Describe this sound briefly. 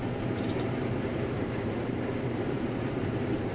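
Case IH Axial-Flow 7088 combine harvester running flat out at full working revs while cutting wheat, heard from inside the cab: a steady, dense drone with a constant low hum.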